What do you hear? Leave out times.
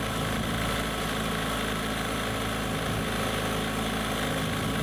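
A 15 hp Johnson/Evinrude outboard motor running steadily in a test tank, its propeller churning the tank water.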